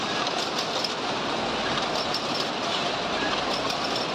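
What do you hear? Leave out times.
Matchbox-filling machine running with a dense, steady mechanical clatter.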